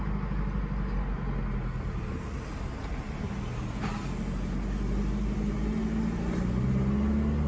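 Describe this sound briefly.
2.8 L Duramax LWN four-cylinder turbodiesel with a DT44 turbo, heard from inside the cab, pulling hard at about half throttle as the truck speeds up onto a highway.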